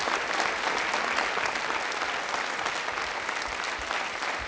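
A theatre audience and the cast on stage applauding: dense, steady clapping that eases off slightly.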